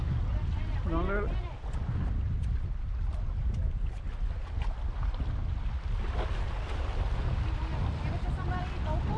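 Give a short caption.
Wind buffeting the microphone as a steady low rumble, over waves washing against jetty rocks, with a few brief bits of voice.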